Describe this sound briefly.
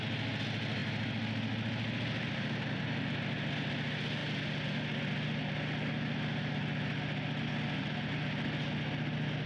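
Two Canadian Pacific diesel freight locomotives passing close by, engines droning steadily.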